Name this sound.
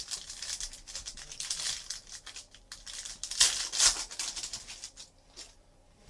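foil wrapper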